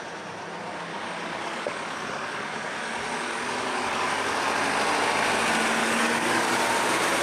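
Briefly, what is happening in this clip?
Small box truck driving past on the street below.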